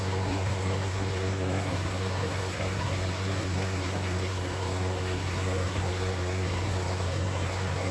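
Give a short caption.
MTZ-50 tractor's four-cylinder diesel engine running steadily at a constant speed, heard from inside the cab while it pulls a ZTR-165 rotary mower through grass.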